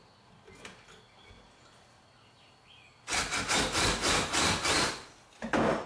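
Yellow DeWalt cordless drill boring into a pine 2x4, starting about three seconds in. The bit chatters and grinds through the wood in rapid pulses for about two seconds while the holes for the screw joints are drilled. A single sharp knock follows near the end.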